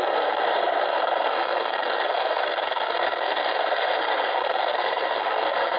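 HobbyZone Carbon Cub S2's electric motor and propeller at takeoff power, heard through the airplane's FPV audio feed and played back from the monitor: a steady, even noise without a clear pitch.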